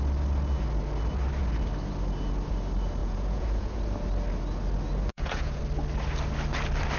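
A low, steady rumble with a faint hum. About five and a half seconds in, rustling and handling noises start, loudest near the end.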